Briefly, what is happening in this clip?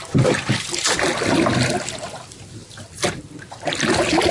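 Water dripping and splashing off a wet fishing net as it is pulled by hand out of the lake over the side of a rowboat, with a few sharp knocks among the irregular splashes.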